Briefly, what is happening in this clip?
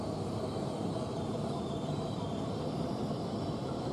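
Shinkansen bullet train running past on the tracks: a steady loud rush of rolling noise with faint high whining tones.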